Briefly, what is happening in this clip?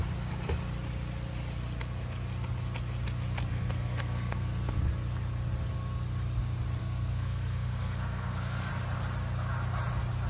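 A steady low mechanical hum, with light water splashing from a small child kicking and paddling in a pool.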